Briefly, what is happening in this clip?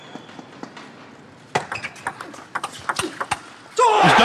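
Table tennis rallies: the celluloid ball clicks quickly off the bats and the table in runs of sharp ticks.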